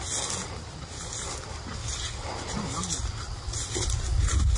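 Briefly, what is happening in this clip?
Grass rustling and brushing as a dead deer is handled in a field.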